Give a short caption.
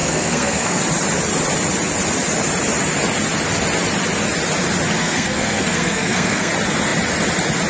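Steady rush of white water pouring over and around river boulders in a rocky stream's rapids.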